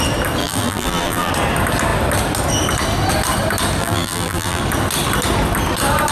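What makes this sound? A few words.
table tennis ball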